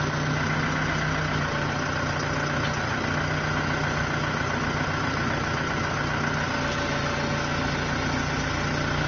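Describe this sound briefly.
XCMG XC870BR backhoe loader's diesel engine running steadily under hydraulic load as the front bucket and backhoe arm push down and lift the machine off the ground.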